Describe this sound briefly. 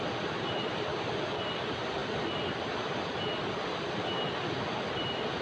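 Steady rush of river rapids over rocks.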